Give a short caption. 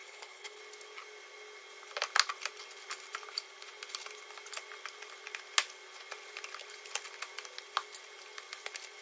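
Plastic air filter housing being handled and seated on the engine: scattered light clicks and knocks.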